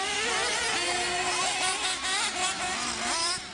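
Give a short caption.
Several nitro (glow-fuel) RC truggy engines revving as the cars race around a dirt track. Their overlapping pitches rise and fall with throttle.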